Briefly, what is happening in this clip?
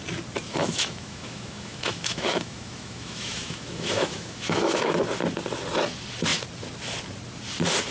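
Scissors cutting off excess duct tape, with the tape and paper rustling as they are handled.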